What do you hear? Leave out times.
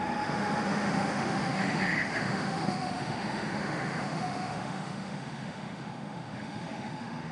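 Go-kart engines buzzing as karts lap the track, the sound swelling and fading as each pass goes by and the pitch rising and falling with the throttle.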